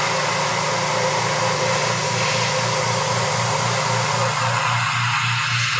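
Airbrush spraying thinned color-shift paint onto a lure: a steady hiss of air, with a low hum underneath that pulses about four times a second.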